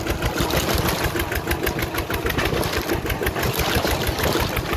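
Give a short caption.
Single-cylinder diesel engine of a two-wheel walking tractor chugging steadily under load with a rapid, even beat, with a few sharp knocks scattered through.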